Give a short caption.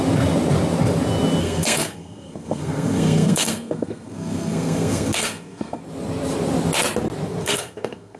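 Pneumatic brad nailer firing into the corner joints of a wooden box.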